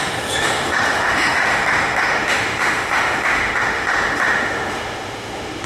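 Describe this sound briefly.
Table tennis rally.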